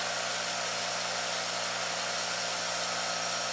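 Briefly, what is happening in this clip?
Portable band sawmill running steadily: its engine and turning blade make an even machine drone with a constant whine.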